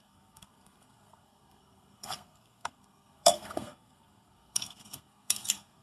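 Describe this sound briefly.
Metal forks scraping and clinking against a frying pan while fettuccine is tossed: about seven short scrapes and clinks, spread out with quiet between them.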